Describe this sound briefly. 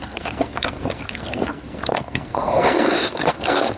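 Close-miked eating of pepper japchae and steamed flower buns: chewing and biting with many quick wet clicks and smacks.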